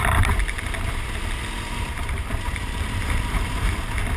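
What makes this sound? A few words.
motorcycle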